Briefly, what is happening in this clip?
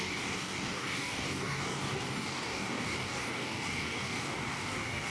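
Mahindra Arjun Novo 755 DI 4WD tractor's diesel engine running steadily under load, driving a rear rotavator through flooded paddy mud while puddling.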